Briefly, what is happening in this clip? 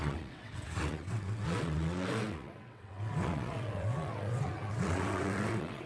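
Monster truck engine revving again and again, its pitch sweeping up and falling back with each blip of the throttle.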